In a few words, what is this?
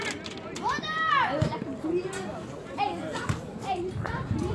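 voices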